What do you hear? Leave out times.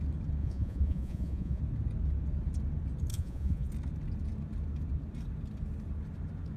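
Steady low rumble of road and engine noise inside a moving car's cabin, with a few faint clicks scattered through it.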